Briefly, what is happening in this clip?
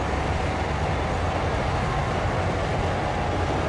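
Heavy diesel construction machinery running steadily under load.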